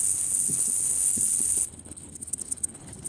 tallgrass prairie preserve, KS, USA - insect chorus 1 tallgrass prairie preserve
Strong City, KS, USA, 22 September 2018, ~15:00